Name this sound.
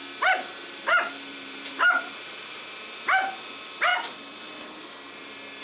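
dog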